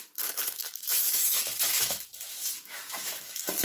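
Clear plastic wrapping crinkling and rustling in irregular bursts as a rolled diamond painting canvas is slid out of its sleeve and unrolled, its plastic cover film rustling, loudest about a second in.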